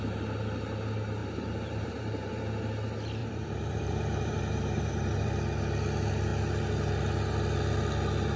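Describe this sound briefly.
Kubota M6040SU tractor's four-cylinder diesel engine running under load while it works a rotary tiller through wet paddy mud.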